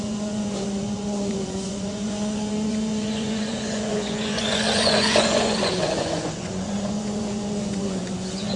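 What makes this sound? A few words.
RC car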